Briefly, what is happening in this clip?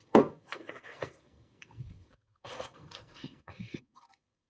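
Scattered small handling noises (clicks, knocks and rustles) picked up by the open microphones of a video call.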